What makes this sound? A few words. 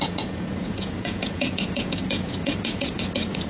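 palette knife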